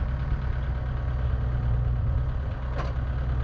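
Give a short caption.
Tractor diesel engine running steadily at low revs.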